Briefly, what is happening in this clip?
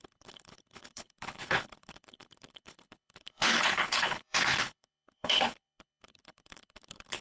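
A raw chicken drumstick being handled and its meat peeled off the bone by hand on a plastic cutting board: about six short bursts of rubbing and knocking with faint ticks between them.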